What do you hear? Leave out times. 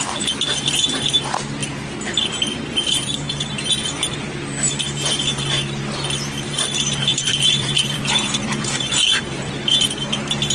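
An Australian terrier and a larger dog play-fighting: a low growl runs on and off throughout.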